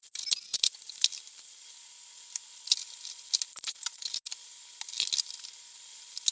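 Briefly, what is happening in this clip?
A string of light clicks and ticks over a faint hiss from tool work on a zero-turn mower's sheet-metal control panel, as a hole is cut in it with a step drill bit for a switch.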